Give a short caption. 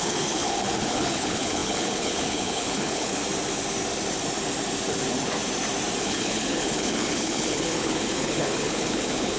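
Steady running noise of a CNC router's vacuum hold-down pump.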